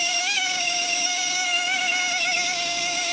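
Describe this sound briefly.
Die grinder with a ball-shaped grinding stone buffing the rubber sidewall of a tubeless tyre around a cut, preparing it for a repair. It gives a steady high whine that dips slightly each time it is pressed into the rubber.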